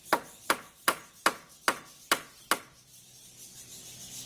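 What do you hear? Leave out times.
Hammer driving nails into the wooden boards of the stair-step forms.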